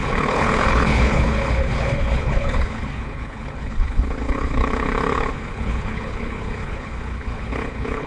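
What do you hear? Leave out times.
Yamaha TT-R250 trail bike's single-cylinder four-stroke engine running on a dirt-track descent.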